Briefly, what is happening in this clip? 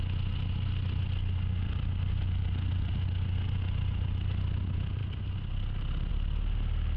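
Piper PA-38 Tomahawk's four-cylinder Lycoming engine and propeller running at low taxi power, heard inside the cabin as a loud, steady low drone. The low note steps down and back up a couple of times.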